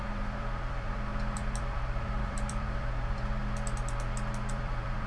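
Light computer mouse and keyboard clicks: a pair of clicks about one and a half seconds in, another pair near the middle, and a quick run of several about four seconds in, over a steady low electrical hum.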